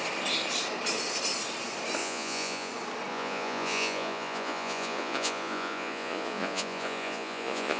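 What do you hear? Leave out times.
Norfolk Southern double-stack intermodal freight train rolling past: a steady rumble of wheels on rail, broken by sharp, irregularly spaced clicks.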